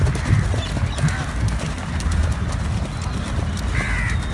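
Horses cantering on a sandy track: a steady run of dull hoofbeats over a low rumble.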